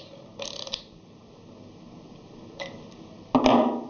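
Socket ratchet with an 18 mm socket clicking in a few short bursts in the first second as it tightens a hex retaining nut. Near the end comes a single louder knock.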